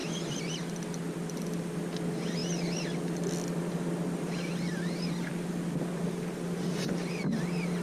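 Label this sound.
hum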